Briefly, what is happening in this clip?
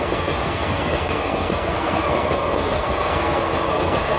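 WAP5 electric locomotive hauling an express at speed.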